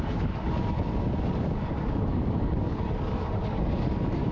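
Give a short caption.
Netaji Express (Kalka Mail) passenger train running along the track, heard from on board: a steady loud rumble of wheels and carriages, with wind buffeting the microphone.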